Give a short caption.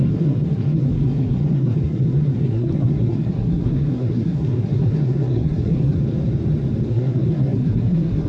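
Cabin noise of a Boeing 777-300ER climbing after takeoff: the GE90-115B turbofan beside the window and the airflow make a steady low rush, with a few faint steady whining tones above it.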